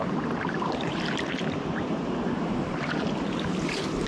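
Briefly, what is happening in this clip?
Lake water sloshing and splashing around a person wading among rocks, with scattered small splashes and knocks.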